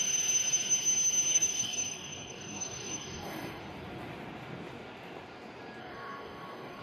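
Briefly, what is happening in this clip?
E7 series Shinkansen train rolling slowly into the platform and coming to a stop.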